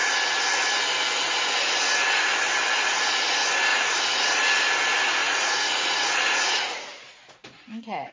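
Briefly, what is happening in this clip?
Handheld craft heat gun blowing steadily to dry a fresh coat of spray Mod Podge on a canvas.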